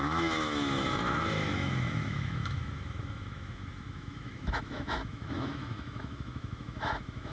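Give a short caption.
Motorcycle engine running.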